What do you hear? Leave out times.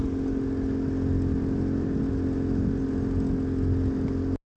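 Small boat's outboard motor running steadily under way, an even drone at a constant pitch.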